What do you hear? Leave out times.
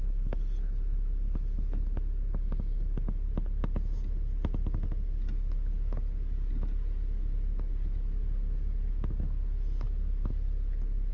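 Steady low rumble of an idling vehicle engine heard from inside the cabin, with scattered sharp ticks throughout.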